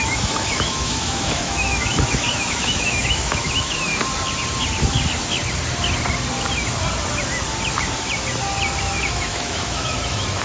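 Small birds chirping, a busy string of short high calls all through, over a low steady outdoor rumble. Two soft thumps a few seconds apart.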